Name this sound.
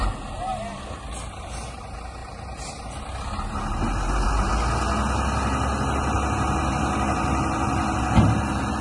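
dump truck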